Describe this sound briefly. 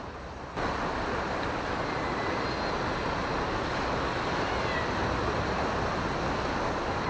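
Sea surf washing against a rocky shore, mixed with wind on the microphone.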